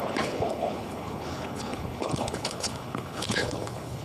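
Tennis rally: several sharp knocks of the ball off racket strings and the hard court, the loudest near the end.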